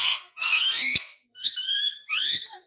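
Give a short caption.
Indian ringneck parakeet chattering.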